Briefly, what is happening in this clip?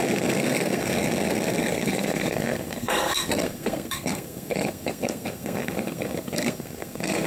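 Unlit gas hissing steadily out of an Optimus Polaris Optifuel stove's burner, with a match burning inside it that fails to light the gas.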